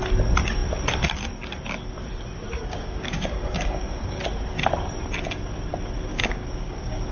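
Outdoor town ambience at night: a low steady rumble with a faint high steady hum over it, and scattered sharp clicks and ticks in small clusters.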